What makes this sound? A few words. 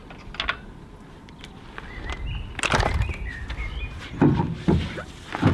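impact wrench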